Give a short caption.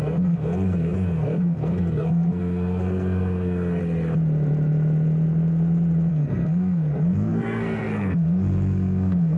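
Honda CRF motorcycle engine running on the move, its pitch repeatedly rising and falling with the throttle between steadier stretches, with two brief harder surges.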